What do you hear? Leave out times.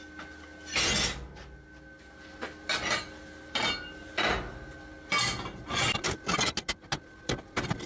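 Lengths of square steel tubing and steel plate being set down and shifted on a steel worktable.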